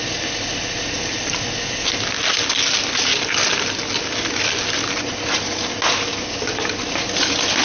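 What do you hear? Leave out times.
Close-up food preparation: a knife cutting cucumber and a soft cooked pepper, with pieces dropping into a glass blender jar, heard as scattered clicks over a steady faint hiss.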